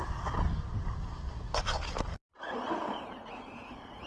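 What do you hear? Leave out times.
Brushless electric RC monster truck (Arrma Big Rock 6S) driving hard and sliding on loose dirt, with heavy wind noise on the microphone.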